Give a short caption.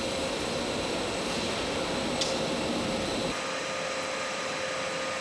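Railway platform sounds.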